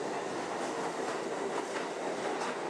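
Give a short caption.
Kawasaki R68A subway train pulling out of the station and running past close by: a loud, steady running noise of the cars on the track, with many sharp wheel clicks.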